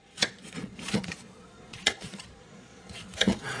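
Serrated kitchen knife slicing an apple in half on a countertop, with several sharp knocks of the blade and fruit on the surface.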